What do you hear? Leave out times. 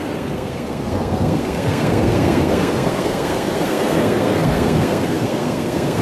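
Choppy sea water washing in a strong wind, with wind rumbling on the microphone.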